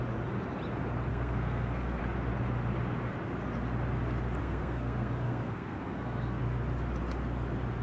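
Boat engine running with a steady low drone that swells and dips slightly, under an even rush of wind and water.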